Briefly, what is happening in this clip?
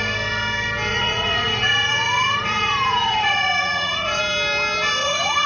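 Several emergency-vehicle sirens sounding at once as a convoy of police car, fire engines and ambulances passes.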